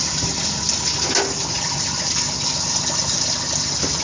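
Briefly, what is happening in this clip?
A stream of water pouring and splashing into a large metal cooking pot as it fills.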